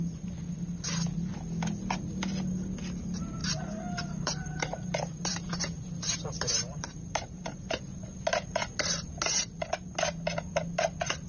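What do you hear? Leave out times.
A steady high insect drone.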